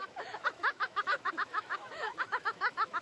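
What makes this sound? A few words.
laughter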